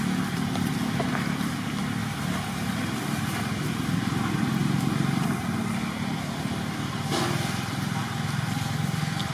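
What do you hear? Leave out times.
A motor engine running steadily with a low hum, with a few faint clicks.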